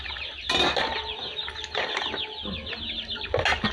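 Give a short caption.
Pot of vegetable soup bubbling at a rolling boil, with a metal ladle now and then clinking and scraping against the pot as it is stirred.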